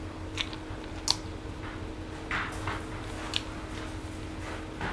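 A small camera being handled while its owner tries to reset it after it has stopped working: a few scattered sharp plastic clicks and taps from its buttons and casing, over a steady low hum.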